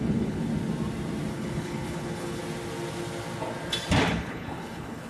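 Hydraulic aluminium scrap baler working: the hydraulic pump hums steadily while the press rumbles loudly at first, easing off after about a second, then a sharp metal bang about four seconds in.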